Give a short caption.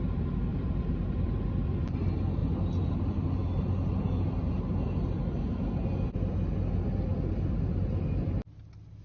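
Steady road and engine noise inside a vehicle's cab at road speed.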